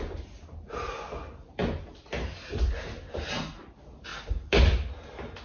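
Heavy thuds of a body landing on the floor during burpee reps, the loudest about four and a half seconds in, with hard, breathy exhales between them.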